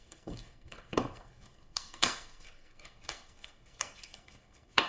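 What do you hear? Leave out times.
Hard plastic graded-card slabs and their box being handled: about half a dozen sharp plastic clicks and taps, irregularly spaced.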